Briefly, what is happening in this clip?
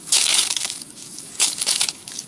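A hoe blade chopping into dry soil.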